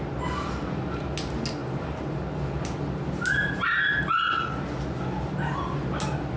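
Poodle puppy yelping: two or three loud, short, high cries about three to four seconds in, with fainter whimpers around them, while its retained puppy canine tooth is being extracted.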